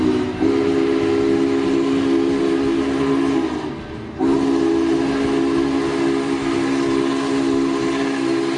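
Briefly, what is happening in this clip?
Union Pacific 844, a 4-8-4 steam locomotive, sounding its steam whistle in four long blasts with short breaks, a chord of several notes.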